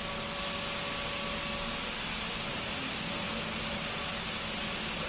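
Steady hum and hiss of factory machinery running, with faint steady whine tones over it.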